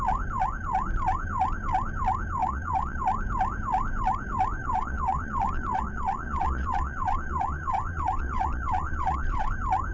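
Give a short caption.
Ambulance siren in a fast yelp, its pitch rising and falling rapidly without a break. It is heard from inside the Suzuki APV's cabin over the van's engine and road rumble.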